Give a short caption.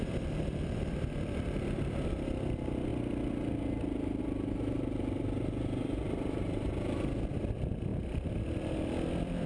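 Suzuki DR650's single-cylinder four-stroke engine pulling the bike along at road speed.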